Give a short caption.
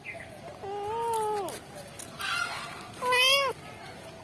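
A young kitten meowing over and over.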